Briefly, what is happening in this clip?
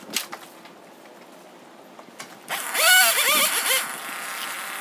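A queen palm frond being cut from the crown: two spells of rasping cutting, each with a squealing creak that bends up and down as the frond stalk gives way.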